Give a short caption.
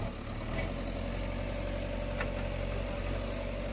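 JCB 3DX backhoe loader's diesel engine idling.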